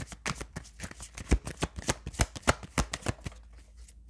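Tarot cards being shuffled by hand: a quick, irregular run of card slaps and flicks, several a second.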